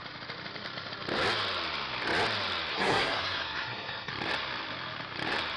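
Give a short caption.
Two-stroke Piaggio scooter engine with a 77cc big-bore kit and an expansion-chamber exhaust, running on its first start. It idles.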